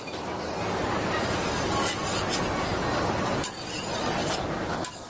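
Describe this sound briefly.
Metal spatula clinking and scraping against a steel crepe griddle as a crepe is lifted and folded over: several sharp clinks over a steady background hiss.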